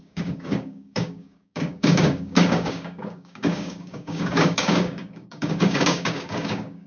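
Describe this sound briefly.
Hand tools prying at and knocking on a microwave oven's sheet-metal casing and internal parts: repeated bursts of metal clattering and rattling, with short pauses between them.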